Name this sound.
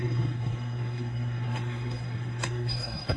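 plastic packaging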